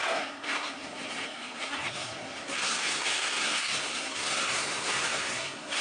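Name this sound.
plastic bag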